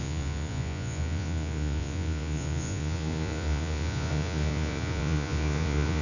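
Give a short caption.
Three-car diesel railcar express train approaching and rolling into the station.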